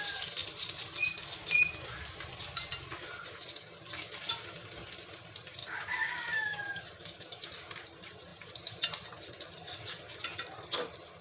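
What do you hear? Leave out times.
Oil sizzling steadily around pan-fried milkfish, while metal tongs click now and then against the pan and plate.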